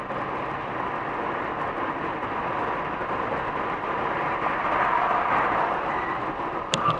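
Steady road noise inside a moving car's cabin, the tyre and engine hum picked up by a dashcam. A few sharp clicks and low knocks come near the end.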